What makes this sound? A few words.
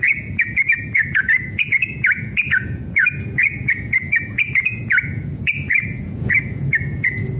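bulbul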